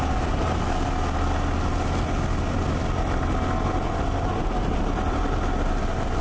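Motorcycle on the move: a loud, steady low rumble of engine and riding noise, with no change in pace.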